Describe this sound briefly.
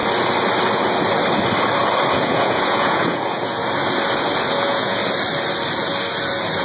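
Steady rushing noise of corn pouring out of a hopper grain trailer into an elevator pit, with a truck's diesel engine idling underneath.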